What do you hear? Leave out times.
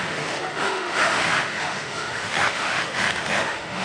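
Motocross bike engines racing on a dirt track, their pitch rising and falling as riders open and close the throttle, over a crowd of spectators talking.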